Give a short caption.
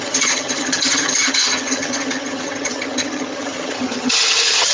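Steel clamp parts (threaded rod, nuts and flat bars) clinking and clattering as they are handled and fitted together on a steel workbench.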